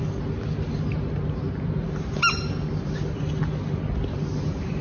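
A baby monkey gives one short, high-pitched squeak about halfway through, over a steady low hum.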